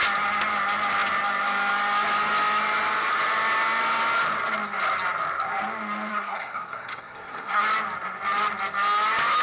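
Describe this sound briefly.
Honda Civic rally car's four-cylinder engine running hard at high revs, heard from inside the cabin.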